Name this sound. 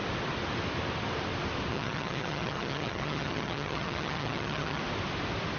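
weir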